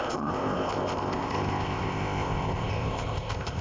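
Road traffic heard from a bicycle passing close between lanes of queued cars, trucks and a bus: the engines' steady low hum under a wash of traffic noise, with a few light clicks.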